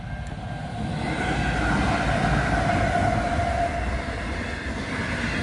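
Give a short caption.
Container freight train passing close by at speed: wagons rumbling and clattering over the rails, with steady high tones over the rumble.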